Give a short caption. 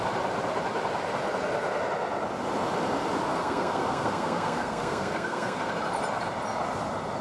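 Freight train of open gondola wagons loaded with scrap metal, hauled by an electric locomotive, rolling past: a steady rolling noise of steel wheels on the rails.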